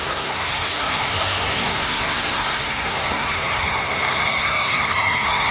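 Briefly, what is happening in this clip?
Abrasive chop saw running with its cut-off disc grinding through a rusty steel bar: a steady harsh grinding with a motor whine that rises and falls in pitch again and again.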